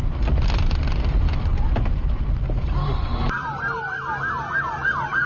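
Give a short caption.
Loud rumble of road and wind noise inside a moving car, with a few knocks.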